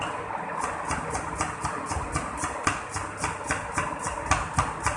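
Kitchen knife chopping a potato on a wooden chopping block: a steady run of sharp taps, about four a second, starting about a second in.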